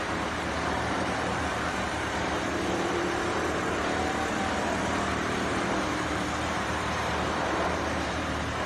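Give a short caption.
Computerised long-arm quilting machine running as it stitches a quilt: a steady low mechanical hum with faint whines that rise and fall in pitch as the sewing head travels over the frame.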